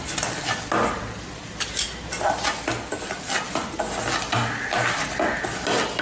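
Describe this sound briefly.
A hand kneads and presses a ball of bread vada dough in a stainless steel bowl, with irregular taps and knocks against the steel.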